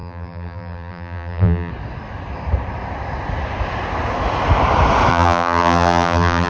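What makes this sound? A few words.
fireworks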